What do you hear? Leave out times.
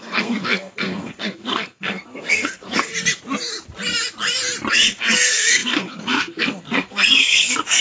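Piglets squealing while being caught and handled for iron injections. The squeals are high-pitched and come one after another with hardly a break.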